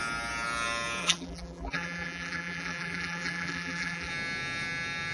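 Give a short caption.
Electric hair clippers buzzing steadily as they cut short hair.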